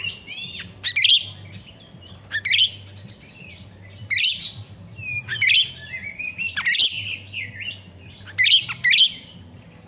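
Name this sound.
starling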